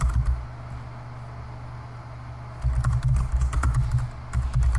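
Typing on a computer keyboard: a few keystrokes at the start, a short lull, then a quick run of keystrokes from about three seconds in.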